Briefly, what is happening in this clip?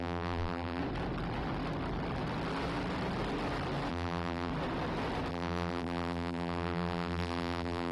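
Race car engines rising in pitch several times as cars accelerate past, under a loud constant rushing noise.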